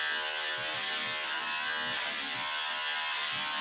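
Electric hair clippers running against a man's head with a steady buzz.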